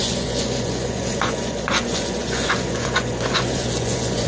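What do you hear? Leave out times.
Kitchen knife cutting chayote on a plastic cutting board.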